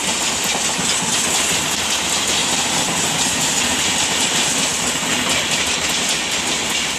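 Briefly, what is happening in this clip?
Punjab Mail express train passing at speed behind an electric locomotive. A faint whine falls in pitch as the locomotive approaches.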